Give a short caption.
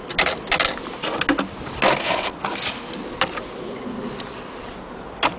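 Corona Standard portable manual typewriter being typed on: quick runs of mechanical key and typebar clacks, with separate louder knocks from handling the machine and its case.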